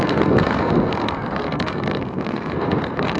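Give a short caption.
Wind rushing over the microphone of a bicycle riding at speed, a steady rush with many scattered short clicks and rattles.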